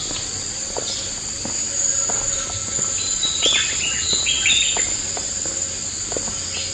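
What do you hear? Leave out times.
A steady high-pitched insect drone with many quick bird chirps coming in clusters, over a low steady hum.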